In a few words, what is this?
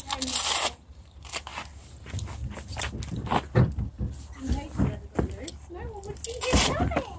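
velcro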